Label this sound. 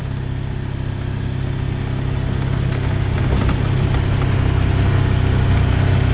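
utility vehicle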